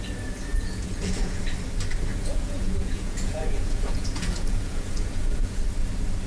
Tallinn, Baltijaam manhole covers - Tallinn, Baltijaam manhole covers (recorded w/ kessu karu)
hidden sounds, miniature omnidirectional microphones pushed through small holes in two manhole covers by an exits to the quais at Tallinns main train station